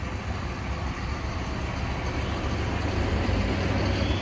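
Steady road-traffic noise with a low engine rumble, growing slightly louder near the end.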